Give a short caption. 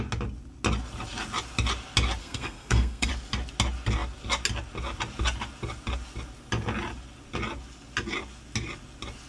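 Slices of Spam sizzling in oil in a pan.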